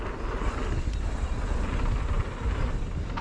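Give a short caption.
Mountain bike rolling along a dirt trail at speed: steady rushing wind on the helmet-mounted microphone over the hum of knobby tyres on packed dirt, with a few sharp clicks and rattles from the bike.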